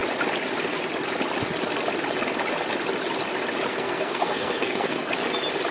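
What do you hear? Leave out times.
Water trickling and running steadily, with a few faint high chirps a handful of times.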